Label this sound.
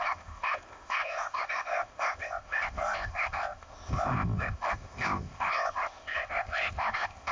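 beagle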